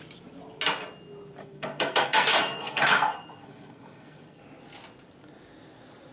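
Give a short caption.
Metal clanks and knocks of steel bar clamps and angle iron being set and tightened on a steel workbench, clamping sheet steel for a hand bend.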